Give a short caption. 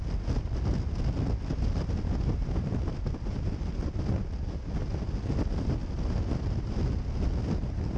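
Steady wind rush buffeting the microphone of a motorcycle cruising at highway speed, with the bike's engine and road noise under it.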